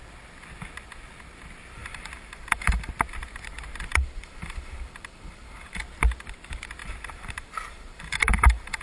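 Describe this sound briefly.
Sliding downhill on snow: the hiss and scrape of snow under the rider's skis or board.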